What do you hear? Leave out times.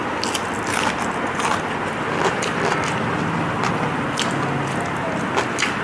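Close-miked sounds of a person eating rice and vegetables with the fingers: chewing and mouth smacks, with soft squishing as the rice is mixed on a steel plate.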